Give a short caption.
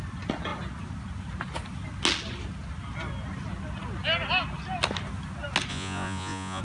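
Baseball pitches popping into catchers' leather mitts.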